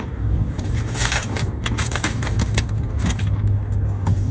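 Gray squirrel gnawing and cracking open peanut shells: irregular crisp crackles and clicks over a low steady hum.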